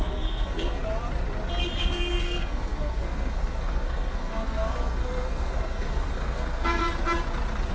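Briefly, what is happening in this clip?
A bus engine idling with a steady low rumble.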